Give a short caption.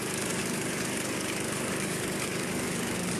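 Murray lawn mower's small engine running steadily while it picks up and bags leaves, with a constant rush of leaves and debris passing through the deck and bagger chute.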